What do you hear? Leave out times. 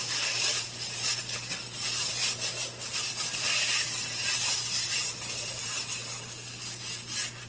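Thin plastic bag crinkling and rustling as it is wrapped and tucked around the head over freshly dyed hair.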